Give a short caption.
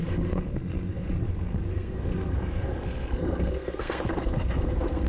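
Wind rumbling on the microphone over the rattle of a mountain bike riding over rough dirt and grass, with scattered sharp knocks from bumps in the track.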